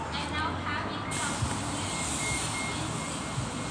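City street traffic noise with faint voices; about a second in, a loud hiss from passing traffic sets in over the road noise, with a faint broken beeping under it.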